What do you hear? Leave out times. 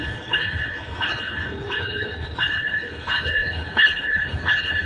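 A Coaster commuter train's Siemens Charger diesel locomotive pulling into a station.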